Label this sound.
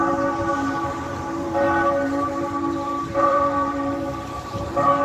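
church bell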